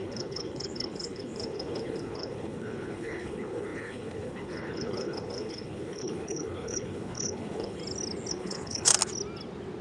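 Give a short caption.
Rural dawn chorus of frogs, insects and birds.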